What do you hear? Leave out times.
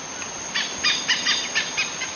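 Steady high-pitched insect chorus.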